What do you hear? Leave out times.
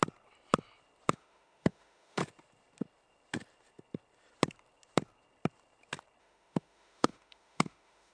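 Batoning firewood.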